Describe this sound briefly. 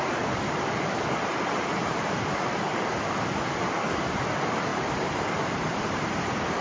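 Waterfall pouring over a low dam into river rapids: a steady, unbroken rush of water.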